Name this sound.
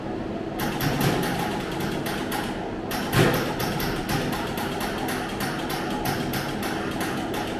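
welder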